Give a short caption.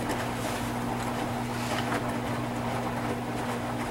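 Electrolux LFE10 front-load washing machine in its rinse, water swishing as the drum turns the load over, over a steady motor hum.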